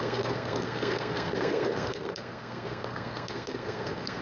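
Hands rummaging through a handbag's contents: rustling with scattered small clicks and knocks as items shift against each other.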